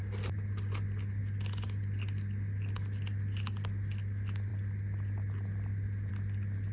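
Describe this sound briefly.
A steady low electrical-sounding hum with many irregular small clicks and crackles over it.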